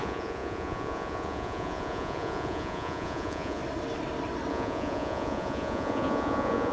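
Airbus A330 jet engines heard from below as the airliner climbs after takeoff: a steady rumble with a few held whining tones, growing a little louder near the end.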